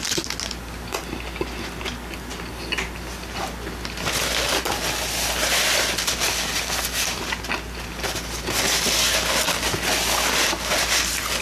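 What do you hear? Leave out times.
Close-miked biting and chewing of a bacon cheeseburger and fries: crunchy bites and wet mouth clicks, coming in dense runs with pauses between.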